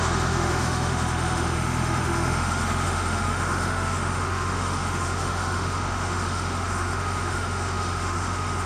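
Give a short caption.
Farm tractor engine running steadily under load while pulling a side-delivery hay rake, heard close from the seat.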